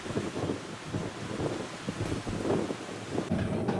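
Wind buffeting the microphone: a steady rushing noise with irregular low thumps and gusts.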